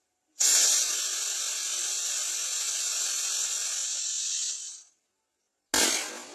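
Diwali firework rocket, strapped down so it burns in place, fires with a sudden loud hiss that holds steady for about four and a half seconds and then dies out. About a second later comes one sharp bang that fades over a second or so, the rocket's end charge going off.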